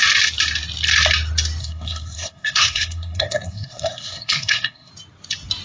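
Coarsely ground urad dal being scraped out of a steel mixer jar and dropped into a large steel vessel of dry spices, in several short bursts.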